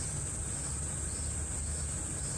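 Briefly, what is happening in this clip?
Summer cicadas shrilling steadily, over a low outdoor rumble.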